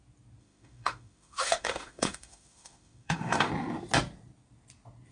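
Craft supplies being handled and put away on a desk: a few light clicks and short rustles, then a sharper click about three and a half seconds in.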